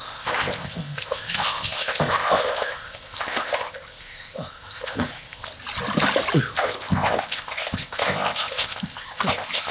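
Shallow, muddy pond water splashing and trickling irregularly as a seine net is gathered in by hand while people wade and crouch in it.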